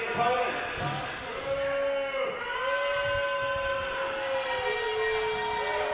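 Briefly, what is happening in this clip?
Crowd booing.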